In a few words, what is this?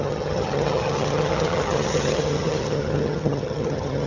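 wind noise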